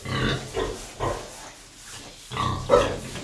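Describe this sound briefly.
Domestic pigs grunting in a series of short grunts.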